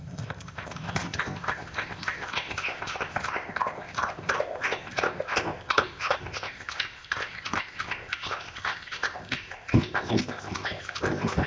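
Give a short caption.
Bulldog lapping and smacking at raw egg yolk on a metal plate.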